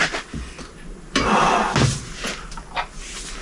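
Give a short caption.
Metal hand tools clanking, scraping and knocking as a large wrench and socket are worked off the crankshaft hub bolt of an engine block.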